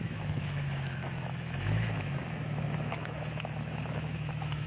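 Lifted Jeep Cherokee XJ's engine running under load in the snow, revving up at the start and again about two seconds in. A couple of sharp clicks a little after three seconds.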